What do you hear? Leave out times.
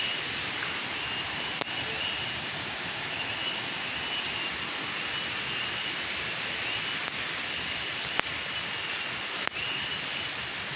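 Steady, high-pitched drone of forest insects.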